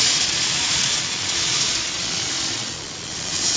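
Ocean drum being slowly tilted, the beads inside rolling across the drumhead in a soft hiss like surf on a shore, easing a little and then swelling again near the end.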